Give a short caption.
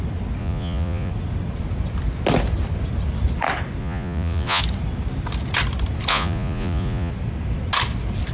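Sharp, irregular cracks of an honor guard's drill, rifles slapped and caught and boot heels stamped on stone paving: about seven in all over a low outdoor background.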